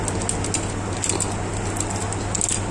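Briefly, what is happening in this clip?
Small plastic clicks and taps from a D-Arts Zero action figure's joints and parts being handled and worked apart, with a few sharper clicks scattered through, over a low steady hum.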